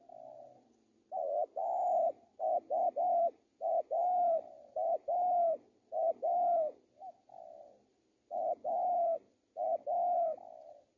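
Spotted dove cooing: a run of repeated coo phrases of two or three notes each, separated by short pauses, with a longer pause a little past halfway.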